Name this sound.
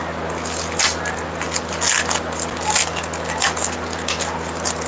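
jewellery handling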